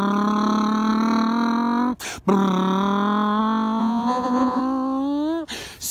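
A man imitating an engine with his voice through closed lips: two long held tones, broken by a short gap about one and a half seconds in, the second slowly rising in pitch.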